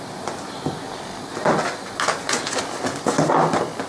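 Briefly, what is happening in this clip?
A cat swatting and grappling with a catnip toy dangled on a string over a fabric-covered footstool: irregular soft knocks and scuffs.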